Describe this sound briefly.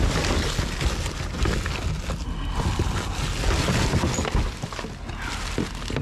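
Rubbish being rummaged through by a gloved hand in a dumpster: plastic bags and wrapping crinkling and rustling, cardboard boxes and bottles shifting, with frequent short knocks.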